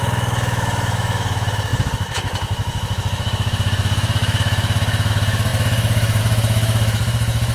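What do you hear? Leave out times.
Small engine of an ATV and trailer-mounted crane rig running steadily.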